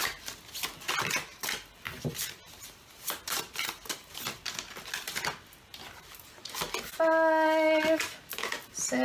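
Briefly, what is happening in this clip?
Hand-shuffling of an oversized tarot deck: a rapid run of soft card slaps and riffling clicks, with a few short vocal sounds in between.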